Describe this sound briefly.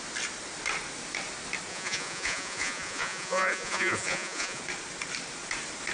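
Metal tongs clinking and scraping against a glass bowl while tossing chopped romaine salad.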